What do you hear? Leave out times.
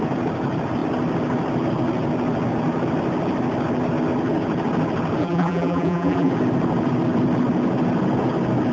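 Bell 206 JetRanger helicopter's turbine engine and rotor, heard from inside the cabin, running steadily as it comes in low to land.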